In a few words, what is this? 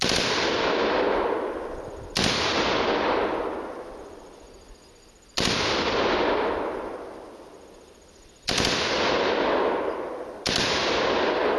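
rifle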